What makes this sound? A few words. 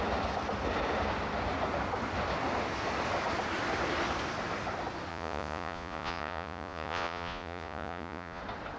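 train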